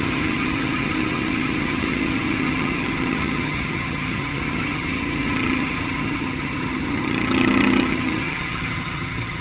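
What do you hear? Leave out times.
Small off-road vehicle engine running steadily while riding a dirt track.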